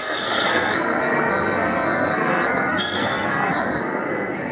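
Bugle chip production line machinery running: a dense, steady mechanical din with a constant high whine, and short hisses recurring about every two to three seconds.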